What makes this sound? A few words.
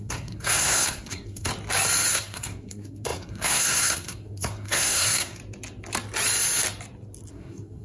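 impact driver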